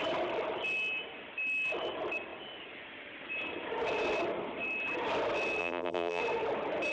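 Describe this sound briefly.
A hydraulic excavator's demolition attachment tearing and crunching into the thick steel shell of a large sphere, with loud grinding and screeching in stretches and sharp metallic knocks.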